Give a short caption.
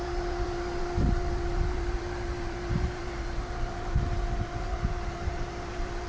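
Pump sprayer running while its wand sprays sealer over marble pavers: a steady hum over a low rumble, with a few soft thuds underneath.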